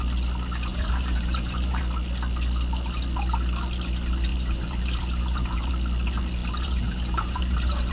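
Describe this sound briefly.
Aquarium air line bubbling: a steady stream of small bubbles trickling and popping at the water surface, over a low steady hum.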